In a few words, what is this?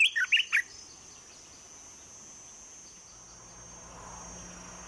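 bulbul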